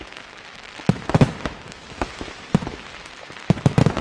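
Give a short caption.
Fireworks display: aerial shells bursting in quick succession, many sharp bangs over a constant crackle.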